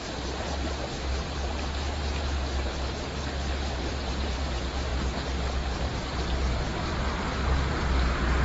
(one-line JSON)
{"title": "北港溪, Xizhi Dist., New Taipei City - Stream", "date": "2012-07-16 08:42:00", "description": "Stream, Cicada sounds, Traffic Sound\nSony PCM D50(soundmap 20120716-28,29 )", "latitude": "25.10", "longitude": "121.64", "altitude": "53", "timezone": "Asia/Taipei"}